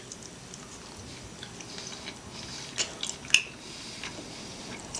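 A person chewing a bite of steamed dumpling: faint, scattered mouth clicks, with a few sharper clicks about two and a half to three seconds in.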